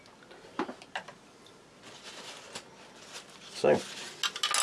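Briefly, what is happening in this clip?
A plastic spoon scraping and clinking in a tea mug as a tea bag is lifted out of the tea.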